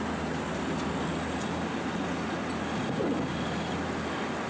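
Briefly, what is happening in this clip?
Caterpillar crawler bulldozer working, its diesel engine running steadily with a low hum under a broad rushing noise.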